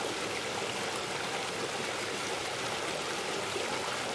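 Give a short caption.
River water flowing: a steady, even rush with no breaks or changes.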